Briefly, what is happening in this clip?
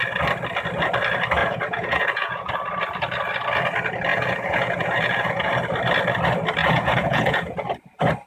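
Stepper motors of a home-built 3D printer driving the print head along its rods during a print: a continuous buzzing whir whose pitch keeps shifting as the moves change.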